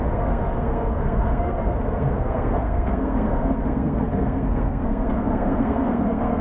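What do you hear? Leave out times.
Onboard running sound of an Astram Line 6000-series rubber-tyred guideway train under thyristor chopper control: a steady rumble of the tyres on the guideway.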